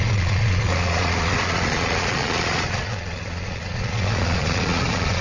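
Vermeer SPX25 vibratory plow running steadily under load as its blade vibrates through frozen ground, with a steady low engine hum and a rushing noise that dips for about a second midway.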